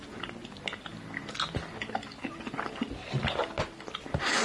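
A person chewing and biting something small and crunchy close to the microphone, with scattered small clicks and crackles. Near the end comes a louder rush of noise lasting under a second.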